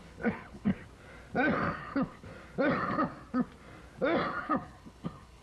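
An elderly man coughing in a run of short voiced coughs, loudest in three bouts about a second and a half apart, with quick catches of breath between them.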